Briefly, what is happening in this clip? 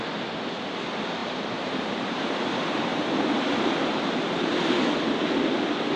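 Sea surf breaking and washing over rocks.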